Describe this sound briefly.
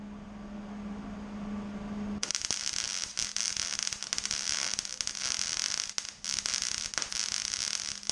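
Electric arc welding on a mower deck.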